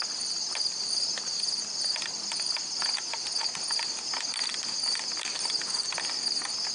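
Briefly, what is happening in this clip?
Steady, evenly pulsing chorus of insects in woodland.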